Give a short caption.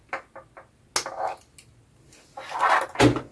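Hand-handling noise of a screwdriver working the terminal screws of a push-button contact block and of the plastic-and-metal switch parts: scattered small clicks, scrapes and rattles.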